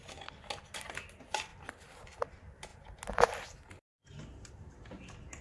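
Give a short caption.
A hand screwdriver driving a screw through a plastic helmet mount and a pad into a wall plug: small irregular clicks and scrapes of the tool and parts.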